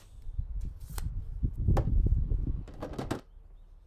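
Wind buffeting the microphone in uneven gusts, with a few light clicks and knocks of knives and tools being handled on a wooden table.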